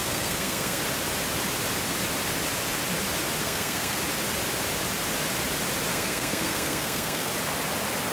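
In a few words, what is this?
waterfall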